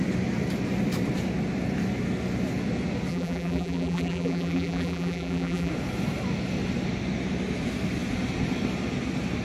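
Steady drone of an aircraft engine running on the apron, with a constant low hum, and faint voices of boarding passengers.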